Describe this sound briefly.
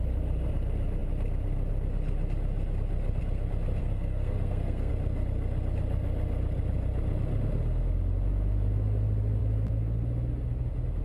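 Piper PA-18 Super Cub's 180 hp four-cylinder Lycoming engine and propeller running, heard from inside the cockpit while the aircraft taxis on grass.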